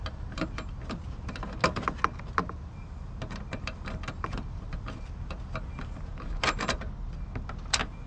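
A Torx screw in a truck's fender-to-bumper joint being turned out with a small hand-held Torx driver: scattered small metallic clicks and scrapes, several sharper ones near the end, over a steady low hum.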